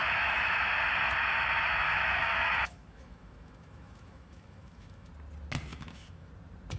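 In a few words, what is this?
television static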